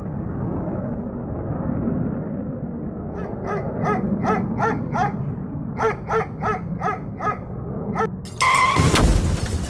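A quick series of about a dozen short, sharp animal calls over a low rumble, followed by a loud rushing burst about eight and a half seconds in that then fades away.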